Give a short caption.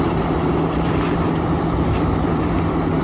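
Caterpillar 6015B hydraulic mining excavator's diesel engine running with a steady low drone while it loads soil into a dump truck.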